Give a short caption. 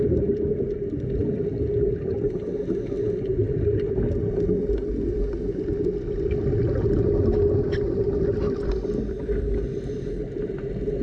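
Underwater sound picked up by a camera in its housing on a scuba dive: a steady low rumble with a constant hum, plus faint crackling and occasional brief hiss.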